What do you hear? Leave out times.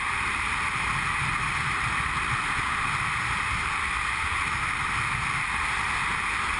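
Freefall wind noise: a loud, steady rush of air blasting over a helmet- or body-mounted GoPro camera as a skydiver falls belly-to-earth.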